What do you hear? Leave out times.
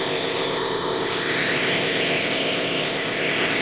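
Brush cutter fitted with a tiller attachment, its small petrol engine running steadily at high revs as the tines churn the soil.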